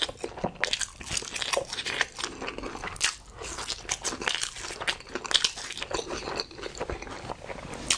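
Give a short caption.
Close-miked mouth sounds of biting and chewing a crispy, sauce-coated breaded pork cutlet (Pikachu-shaped donkatsu), with continuous irregular crunching and wet smacking.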